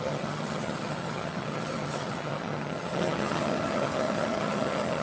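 Wood lathe running steadily with a spinning vase, with a faint steady whine over a motor hum. About two and a half seconds in, a rag is pressed onto the turning wood and a louder rubbing hiss joins in.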